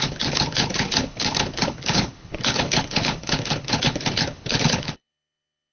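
Typewriter typing: a rapid run of keystrokes with a brief pause about halfway through, stopping abruptly a little after four and a half seconds in.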